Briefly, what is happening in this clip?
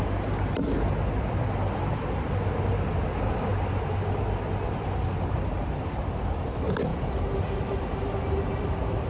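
Steady low outdoor rumble of a city background.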